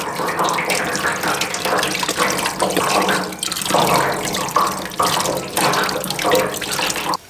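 Tap water running and splashing off a large black bolete mushroom cap into a stainless-steel sink while hands rub the slippery cap clean. The water sound cuts off abruptly about a second before the end.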